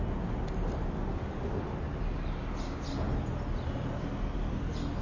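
Steady open-air market background noise with a low rumble and faint distant voices.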